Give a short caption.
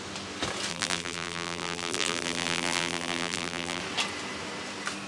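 Street noise with a steady engine hum from road traffic, and a few light clicks and rustles as a plastic bag and jar lids are handled.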